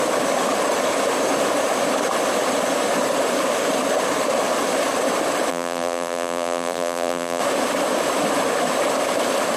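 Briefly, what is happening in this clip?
Shallow rocky forest stream running steadily, water splashing over stones in a small cascade.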